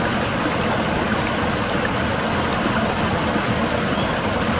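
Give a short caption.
Small stream running over rocks and a little cascade.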